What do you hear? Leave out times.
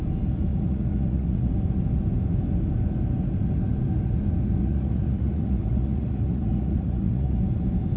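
Steady low roar of a Boeing 767-300ER's jet engines and airflow, heard inside the cabin at a window seat over the wing, with a faint steady hum above it, as the airliner descends toward landing.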